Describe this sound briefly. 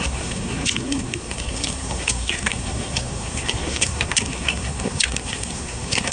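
Close-miked mouth sounds of a person chewing grilled chicken: many short wet clicks and smacks.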